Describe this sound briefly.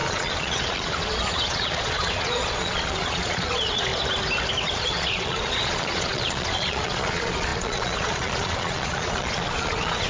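Waterside ambience: many small birds chirping in quick short notes over a steady hiss of running water.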